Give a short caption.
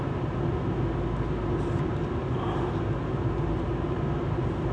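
Steady hum inside a car's cabin, with the engine or fan running, and a few faint slides of paper trading cards being moved on the console.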